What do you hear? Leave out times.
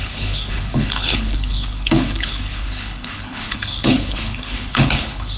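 Metal spoon clinking against ceramic soup bowl and plate while spooning soup onto rice: scattered sharp clinks.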